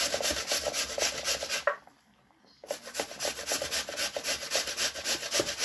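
A raw potato being grated by hand on a kitchen grater: quick, even rasping strokes, about five a second. The grating stops for about a second partway through, then starts again.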